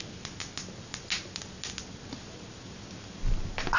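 Clear protective plastic film being peeled off a mirrored iridium motorcycle-helmet visor: a run of faint, sharp crackling clicks as it comes away, then a louder, longer sound about three and a half seconds in.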